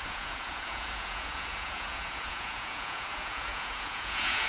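Hudswell Clarke steam locomotive Slough Estates No. 3 hissing steadily as it creeps forward, with a brief, louder rush of hiss about four and a half seconds in.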